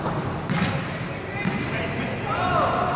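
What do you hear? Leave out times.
Unicycle basketball game in a reverberant sports hall: players calling out over a basketball bouncing on the court floor.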